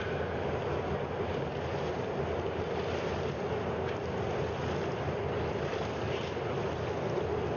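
Steady, loud rush of blown wind with a low hum under it: large fans making wind across an indoor pool so that Optimist dinghies can sail.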